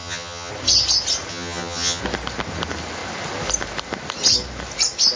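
Pet lovebirds chirping: a string of short, high chirps at uneven intervals, several in quick succession near the end.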